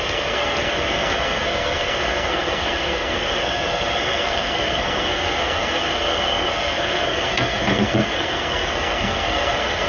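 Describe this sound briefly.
A steady mechanical hum, like a fan running, carrying several faint held tones.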